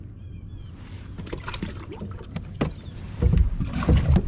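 Knocks, clicks and heavy thumps on a bass boat's deck and hull as the anglers move about and handle the catch. The loudest thumps come in a cluster a little past the middle.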